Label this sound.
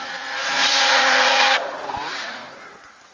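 snowmobile engine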